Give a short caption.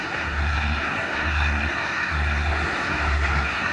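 Tractor-driven paddy thresher running steadily while paddy bundles are fed into it, the machine's noise over the New Holland tractor's diesel engine.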